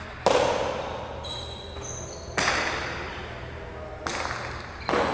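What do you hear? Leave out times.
A jai alai pelota cracking against the walls and floor of the court during a rally.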